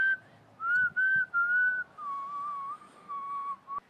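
A person whistling a short tune by mouth. One held note and two short ones, then a few lower, softer notes with a slight waver.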